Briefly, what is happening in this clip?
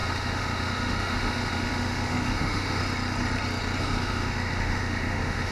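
ATV engine running as the quad is ridden over rough desert terrain.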